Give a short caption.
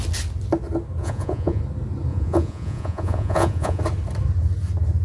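Scattered small knocks, taps and scrapes of wooden table legs being handled and screwed into the threaded sockets on the hardboard underside of a mini billiard table.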